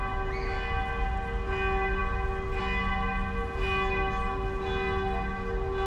Reuterplatz, Berlin, Deutschland - 6pm churchbells
two churches at Reuterplatz ringing their bells at 6pm. Many churches were invited to ring their bells this day, for climate change to happen.
(Sony PCM D50, Primo EM172)